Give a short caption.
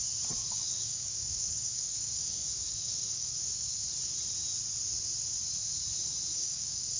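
A steady, high-pitched chorus of insects droning without a break, over a low rumble.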